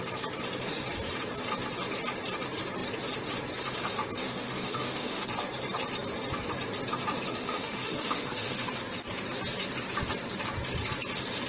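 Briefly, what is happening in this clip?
A steady, even hiss, with faint scraping of soft boiled potato rubbed on a flat metal grater.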